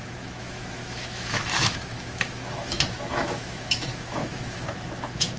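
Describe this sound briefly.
Scattered clicks, knocks and clatter of a power supply's circuit board, with its aluminium heatsinks, being worked loose and lifted out of its sheet-steel case.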